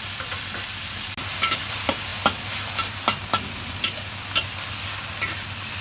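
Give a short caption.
Diced chicken thigh hitting a hot oiled wok and sizzling, the sizzle starting all at once.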